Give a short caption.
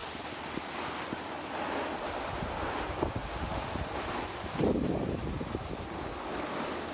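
Wind rushing over a phone microphone while moving down a ski slope, mixed with the hiss of sliding over packed snow.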